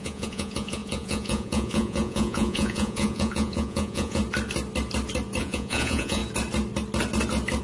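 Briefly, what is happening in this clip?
Wire whisk beating egg and oil into mayonnaise in a glass bowl.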